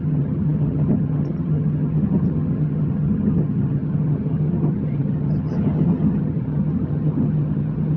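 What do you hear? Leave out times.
Inside a moving train carriage: the steady low rumble of the train running along the rails.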